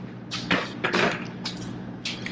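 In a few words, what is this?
outboard motor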